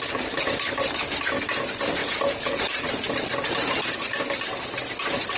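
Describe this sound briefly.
Wooden pestle knocking in a clay mortar and a metal spoon scraping and turning green papaya salad as it is bruised and tossed.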